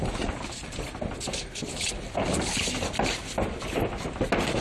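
Boxing gloves landing in an amateur bout: several sharp, short thuds in quick succession, clustered from about two seconds in, the loudest near the end.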